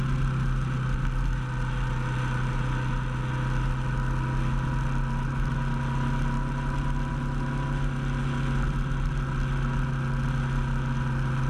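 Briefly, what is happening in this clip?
Honda NT700V Deauville's V-twin engine pulling under acceleration.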